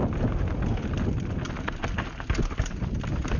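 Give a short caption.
Chainless enduro mountain bike rattling down a rough, rocky dirt trail: tyres crunching over stones and roots, with a steady run of sharp clicks and knocks from the frame and suspension taking the hits.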